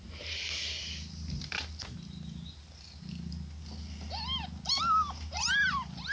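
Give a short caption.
Newborn kittens mewing: a string of short, high-pitched mews, each rising and falling, over a low pulsing purr from the mother cat. A few sharp clicks stand out along the way.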